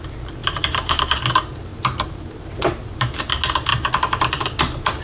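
Typing on a computer keyboard: quick runs of keystrokes starting about half a second in, a few scattered taps, then a longer dense run near the end as a username and password are entered.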